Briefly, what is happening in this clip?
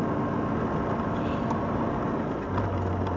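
Heavy truck's diesel engine and road noise heard from inside the cab while driving.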